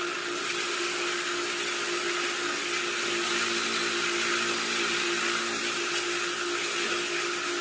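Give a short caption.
Cylinder boring machine running steadily as its boring bar cuts the bore of a motorcycle cylinder, a constant hum with an even hiss of cutting.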